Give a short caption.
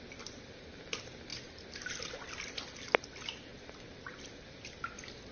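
Water-filled latex balloons squeezed and popped by hand.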